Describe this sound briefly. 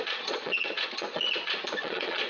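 Chaise Véga stationary engine being cranked over by hand without catching.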